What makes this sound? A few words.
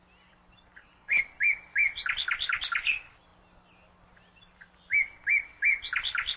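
bird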